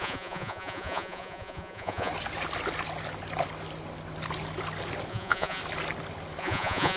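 Shallow river riffle running over cobbles: a steady rush of moving water, with a few faint splashes about halfway through and again near the end.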